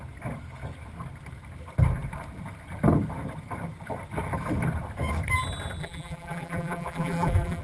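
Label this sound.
sailboat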